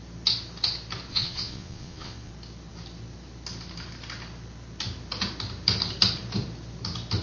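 Computer keyboard keystrokes, a few about half a second in and a quicker run of them over the last three seconds, as a password is typed.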